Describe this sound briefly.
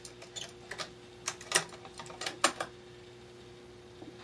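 Screwdriver and wire clicking and tapping against a switch-outlet combination device as the white neutral wire is fastened under its silver terminal screw.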